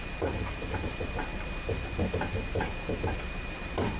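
Irregular small clicks and knocks of hands working inside a tube radio chassis, wiggling a 6SC7 vacuum tube to pull it from its socket. The loudest knock comes about four seconds in.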